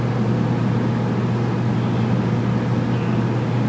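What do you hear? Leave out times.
Steady low hum with a faint hiss, unchanging throughout: room tone.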